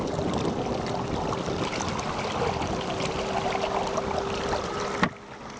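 Water churning and splashing in the prop wash of a 12-volt MotorGuide trolling motor pushing a pedal boat, with a faint steady hum underneath. The splashing drops away abruptly about five seconds in.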